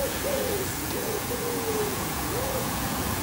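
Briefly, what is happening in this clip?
Common wood pigeon cooing: a string of faint, low coos, each rising and falling in pitch.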